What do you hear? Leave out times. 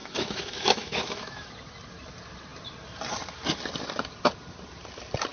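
Scattered rustling and crunching from handling and movement around the camera, in short irregular bursts.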